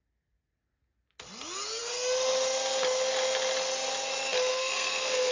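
Babyliss 1800 W hair dryer switched on after a second and a half of silence: its motor and fan whine up to speed within about a second, run steadily, then start to wind down near the end. The running sound is off and the airflow weak, which the owner traces to the fan slipping loose on the motor shaft.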